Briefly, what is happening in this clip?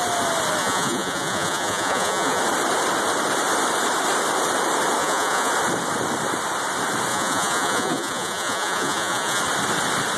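Ocean surf washing up the beach.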